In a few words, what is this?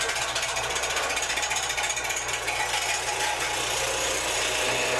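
band saw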